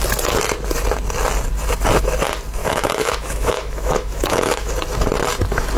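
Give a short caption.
Close-up crunching of hard ice being bitten and chewed in the mouth.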